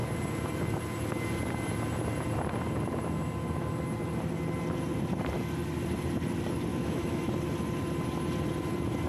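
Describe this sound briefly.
The twin 540 hp Yuchai marine diesel engines of a small ro-ro vessel running steadily at cruising speed, a constant drone heard on deck over the rush of the wake along the hull.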